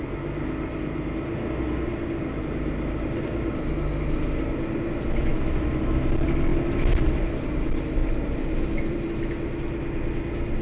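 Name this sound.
bus engine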